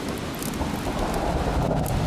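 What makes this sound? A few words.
rumble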